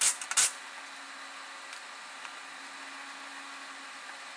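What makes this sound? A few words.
impact wrench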